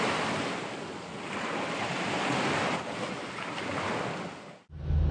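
Surf-like rushing noise that swells and eases in slow surges, cutting off suddenly about four and a half seconds in. A low steady engine hum then begins.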